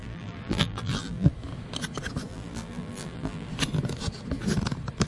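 Irregular clicks, scrapes and light knocks of hardware being worked on an RV awning arm, the sharpest knock about one and a half seconds in.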